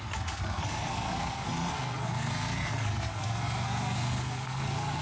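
Street traffic: a motor vehicle's engine running close by, a steady low hum over a background of traffic noise, strongest in the middle.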